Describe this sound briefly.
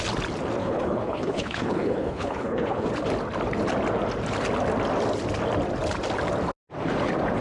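Rushing shallow river water and wind buffeting the microphone, with scattered knocks and splashes from kayaks moving through the shallows.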